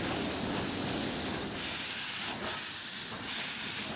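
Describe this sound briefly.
Steady hiss of steam from a small narrow-gauge steam locomotive.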